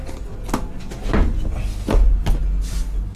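A plastic 20-sided die being handled and rolled: a few light knocks, then near the end a bright, ringing clatter as the die spins and rattles inside a clear plastic cup.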